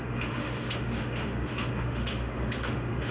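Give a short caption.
Eating utensils tapping and clinking against dishes and bowls during a meal, in scattered small clicks with a few sharper clinks. A steady low hum runs underneath.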